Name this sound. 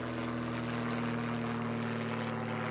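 airplane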